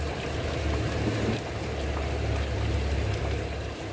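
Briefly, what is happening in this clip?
Steady heavy rain on a tiled roof, with water pouring and trickling. A low rumble swells and fades underneath.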